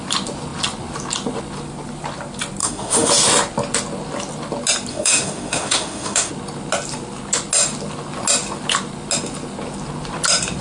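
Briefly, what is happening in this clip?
Metal spoon clinking and scraping against a ceramic bowl of curry and rice in irregular sharp clicks, with quiet chewing between spoonfuls.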